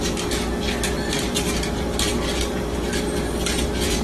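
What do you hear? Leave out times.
A small dog eating dry kibble from a stainless steel bowl.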